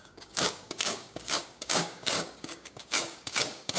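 Large rasp being pushed in quick, even strokes across a saddle knee roll, about two strokes a second, using its coarse outside teeth to take off a lot of material and knock down lumps.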